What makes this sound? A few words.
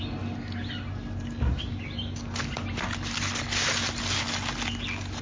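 aluminium foil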